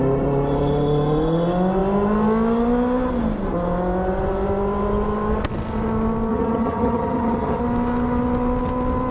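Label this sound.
motorcycle engine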